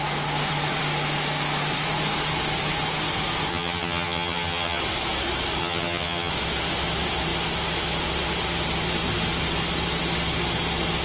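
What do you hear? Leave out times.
Large band sawmill running, its blade ripping lengthwise through a thick mahogany block over the steady hum of its drive.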